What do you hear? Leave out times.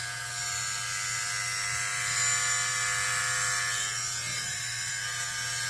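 Electric hair clippers running continuously, buzzing through very short hair on the scalp.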